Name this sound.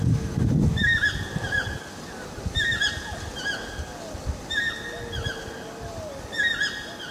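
animal call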